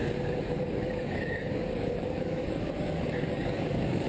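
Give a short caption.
Go-kart driven hard round a track, heard from on board: its motor's whine climbs along the straights and drops back in the corners over a steady rumble.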